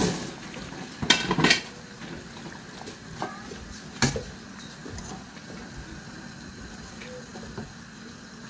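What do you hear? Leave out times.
Pot of yukgaejang boiling.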